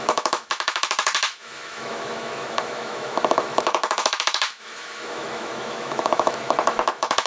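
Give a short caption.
Steel claw hammer tapping a round fitting down into a drilled plywood block, in three quick runs of rapid, light, sharp taps with short pauses between.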